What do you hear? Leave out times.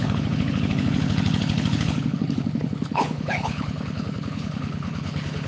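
Small tractor's diesel engine chugging steadily under load as it hauls a trailer of sawn timber along a rough track.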